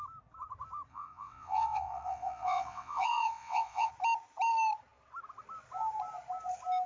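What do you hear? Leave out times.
Bangkok-type perkutut (zebra dove) cooing: three bouts of rapid, short staccato notes, some of them loud.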